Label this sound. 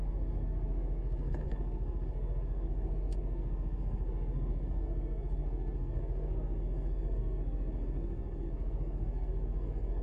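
scooter engine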